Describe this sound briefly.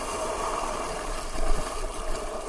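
Water rushing and wind buffeting a camera mounted on an electric jet surfboard as it slows on a pond.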